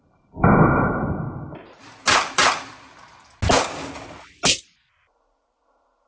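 Smith & Wesson M&P9 Shield Plus 9mm pistol firing five shots at an uneven pace. The first shot is duller, and the next four are sharp cracks with a short ringing tail, the middle two fired in quick succession.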